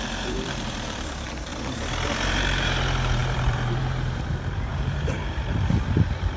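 An engine idling with a steady low hum that grows a little louder about two seconds in. A few low thumps come near the end.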